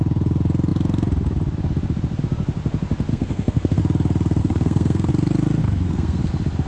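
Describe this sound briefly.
Small motorcycle engine running at low road speed.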